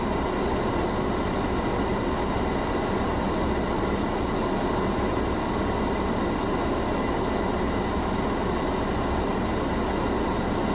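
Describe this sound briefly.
Automatic car wash machine running, heard from inside the car: a steady, unbroken loud noise with a faint constant whine above it.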